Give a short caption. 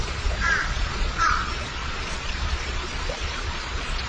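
A bird calling in short pitched calls.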